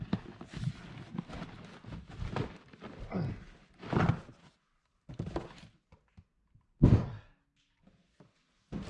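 Cardboard box flaps and packing rustling and scraping as a heavy 8-inch subwoofer is pulled out of its box. Then come several dull thunks as the subwoofer and the box are handled and set down, the loudest about six and a half seconds in.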